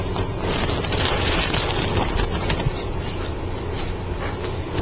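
Dogs running and tussling on loose dirt: light pattering and scuffing of paws, with one sharp click a little over one and a half seconds in.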